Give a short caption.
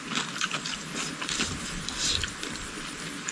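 Someone eating close to the microphone: irregular crisp crunching bites and chewing of food.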